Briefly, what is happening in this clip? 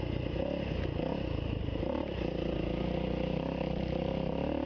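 Dirt bike engine running continuously as it is ridden, its pitch rising and falling with the throttle, loud and close, with rattling from the bike over rough ground.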